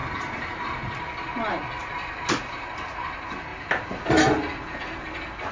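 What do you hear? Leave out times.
Small electric model train running on a layout: a steady whirr of its motor and gears with background chatter, broken by several sharp clicks.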